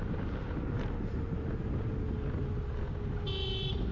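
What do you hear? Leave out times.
Steady wind and road noise from riding a scooter through traffic.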